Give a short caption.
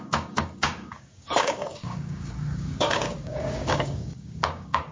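Knife chopping produce on a cutting board in quick knocks.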